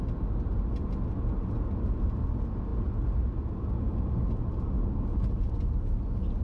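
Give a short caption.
Steady road and engine noise inside a car's cabin while driving at about 60–70 km/h, a continuous low rumble with no distinct events.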